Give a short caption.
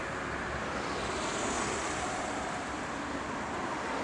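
Road traffic.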